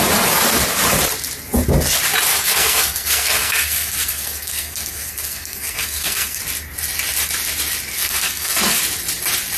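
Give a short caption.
Plastic wrapping rustling and crinkling as a folded metal speaker tripod stand is unpacked, with many sharp clinks and knocks from its metal legs and fittings.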